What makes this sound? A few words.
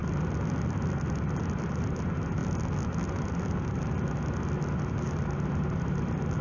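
car interior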